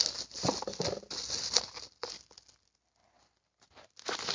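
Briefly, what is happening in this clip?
Packaging being unwrapped by hand: bubble wrap and plastic crinkling and rustling, with small tearing sounds.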